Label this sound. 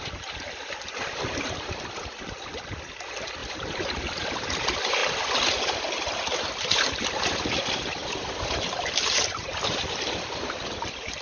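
running water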